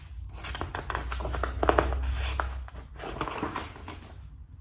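Paper rustling and crackling as the pages of a paperback picture book are handled and turned, a dense run of small crinkles and clicks that is busiest around two seconds in and dies away near the end.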